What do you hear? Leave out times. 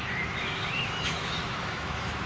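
Outdoor ambience: small birds chirping in short calls a few times, over a steady low background rumble.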